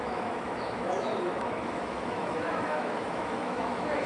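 Steady background noise with no pauses, and a few faint short high chirps in the first second or so.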